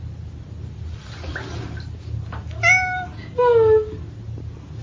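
Domestic cat meowing twice about three seconds in: a short meow, then a longer one that falls in pitch.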